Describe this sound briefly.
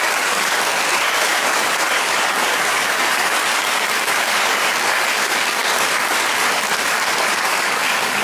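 Audience applauding in a concert hall.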